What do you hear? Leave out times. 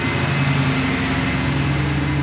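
Gas-powered backpack leaf blower running.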